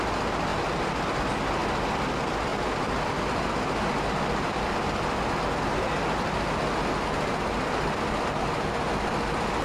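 Steady, even rushing background noise with no distinct events, a little more uneven near the end.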